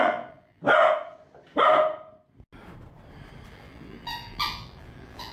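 Cocker spaniel puppy barking: three loud, sharp barks about a second apart, then a few quieter, higher-pitched squeaky yips near the end.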